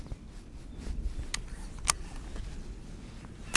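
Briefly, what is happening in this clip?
Low rumble of wind on the microphone.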